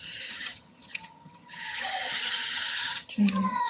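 Felt-tip marker drawn across brown pattern paper in two strokes, a short one and then a longer one of about a second and a half, followed by a voice near the end.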